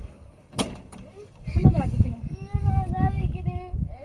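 A sharp click about a second in, then voices, with one long drawn-out vocal note of steady pitch near the end.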